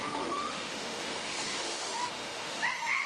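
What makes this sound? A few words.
dog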